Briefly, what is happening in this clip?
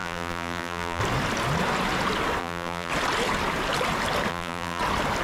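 Shallow river running over a stony bed: a steady rushing and rippling of water, with a few brief louder moments.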